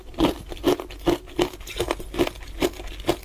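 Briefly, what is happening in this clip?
Close-up crunching and chewing of a block of ice coated in matcha powder: many rapid, irregular cracking crunches as it is bitten and chewed, with a few louder snapping bites.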